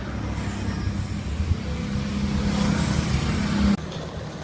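Road traffic: a motor vehicle's engine hum growing steadily louder as it approaches, then cutting off suddenly about four seconds in, leaving fainter street background.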